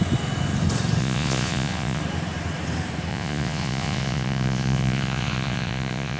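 Low rumble of a passenger train's coaches rolling away along the tracks, swelling to about four and a half seconds in, then easing.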